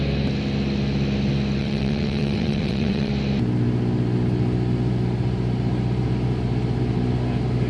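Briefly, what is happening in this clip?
Steady engine drone of an aircraft flying over a lava field, heard from aboard: a hum of several steady tones over a rushing noise.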